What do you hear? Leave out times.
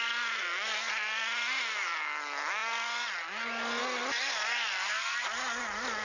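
Small nitro glow engine of a radio-controlled offroad buggy, revving up and down over and over as it is driven hard around the track.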